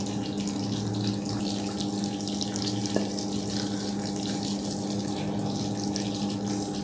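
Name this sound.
background noise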